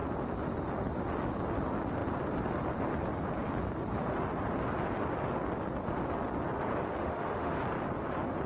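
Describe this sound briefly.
Steady wind rush on the microphone of a vehicle in motion, with engine and road noise underneath.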